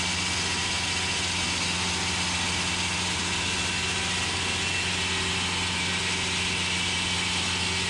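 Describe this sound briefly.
A GM Detroit Diesel 4-71, a supercharged four-cylinder two-stroke diesel, running at a steady speed while it drives a Frick sawmill's circular saw, a constant low drone with no break.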